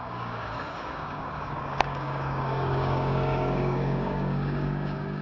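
An engine-like drone that swells to its loudest about two and a half to four and a half seconds in and then fades, with a single sharp click about one and a half seconds in.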